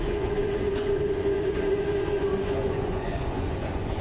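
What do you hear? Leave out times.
Odakyu 30000 series EXE Romancecar running, heard from inside the car.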